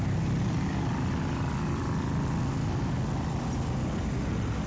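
Several 6x6 amphibious ATVs racing past, their small engines running loud and steady.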